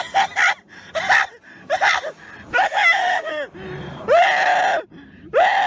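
A person screaming, a string of loud high-pitched shrieks: short ones at first, then longer cries about every second that swoop up at the start.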